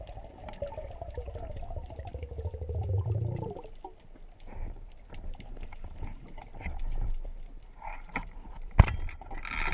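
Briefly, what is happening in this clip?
Underwater sound during a spearfishing dive: muffled water noise with scattered clicks and knocks.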